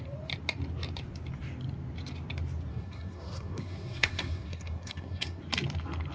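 Plastic toy vehicles being handled: irregular small clicks and crackles, with two louder clicks, one about four seconds in and one about five and a half seconds in.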